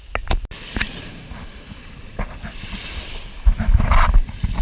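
Wind buffeting the microphone in low rumbling gusts, growing strong about three and a half seconds in, with a few scattered clicks before that.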